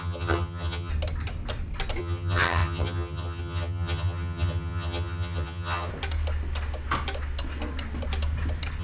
clockmaker, gosposka ulica, maribor - measuring time
working space of the clock master Jože Vidovič, old clocks